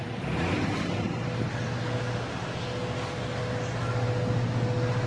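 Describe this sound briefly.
WDP4D diesel-electric locomotive with its EMD two-stroke engine, hauling an express, approaching at speed.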